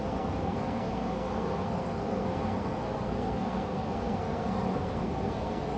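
A steady mechanical hum with two constant tones over an even background noise, unchanging throughout.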